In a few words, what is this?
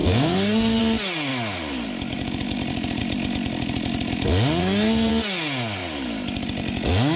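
chainsaw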